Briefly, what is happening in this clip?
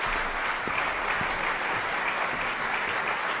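Concert audience applauding: after a brief hush.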